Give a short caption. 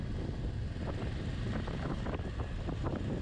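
A vehicle driving along, its steady engine and road rumble mixed with wind buffeting the microphone in uneven gusts.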